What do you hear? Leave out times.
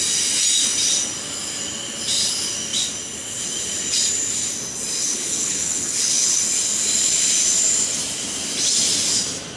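South Western Railway Class 450 Desiro electric multiple unit pulling out and rolling past at close range: a steady rumble of wheels on rail, with high-pitched whining tones above it and a few sharp clicks.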